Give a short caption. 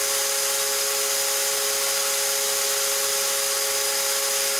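Stepcraft M1000 CNC router's spindle running at constant speed with a steady whine that holds one pitch, engraving lettering into a wooden panel with an engraving bit.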